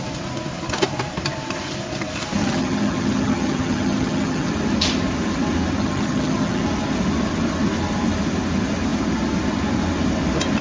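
A few taps of a wooden spatula against the wok. Then, from about two and a half seconds in, the gas burner under a simmering wok gives a steady low rumble that cuts off about a second before the end.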